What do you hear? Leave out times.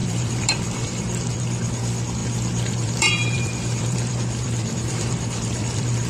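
Metal ladle stirring mutton stew in an aluminium pot.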